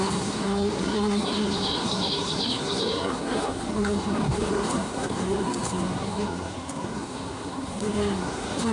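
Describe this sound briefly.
Feral honey bees buzzing at the entrance of their colony in a hollow pine tree: a steady buzzing hum that swells louder for moments several times as bees fly close past the microphone.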